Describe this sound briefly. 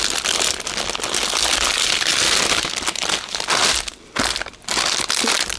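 Crinkly cellophane wrapping and plastic drill bags rustling and crackling as a bundle of diamond painting drill bags is unwrapped and handled.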